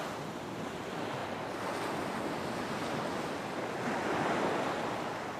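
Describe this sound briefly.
Ocean surf washing on a shore, quiet and swelling in and out.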